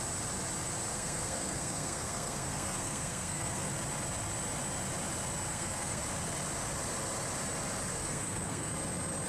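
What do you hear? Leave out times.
Single-engine propeller plane's engine and propeller running steadily, heard from inside the cockpit on the landing approach, with a steady high whine above the engine noise.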